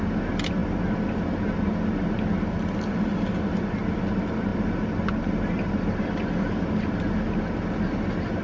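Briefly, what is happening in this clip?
A steady, loud mechanical drone with a strong low hum that never changes, and a few faint clicks over it.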